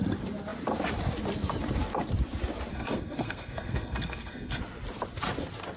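Cattle eating chopped green fodder from a trough: scattered crunches and rustles as they pull at and chew the fodder, with a short low sound from the animals at the very start.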